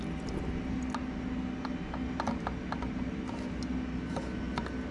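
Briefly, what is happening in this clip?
Fuel pouring and gurgling from a gas can's flexible spout into a walk-behind mower's fuel tank, steady throughout.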